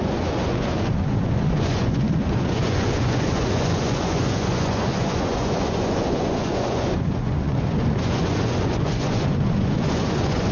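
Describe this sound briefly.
Wind noise on the microphone of a camera mounted on a hang glider's wing in flight.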